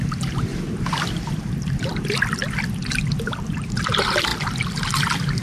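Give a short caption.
Irregular small splashes and trickling of river water at the bank where a hooked Wels catfish is being brought in to be landed, over a steady low rumble.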